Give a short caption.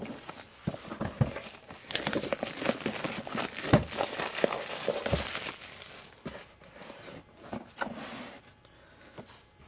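Cardboard retail box being opened by hand.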